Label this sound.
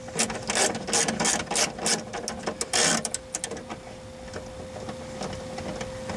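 ratchet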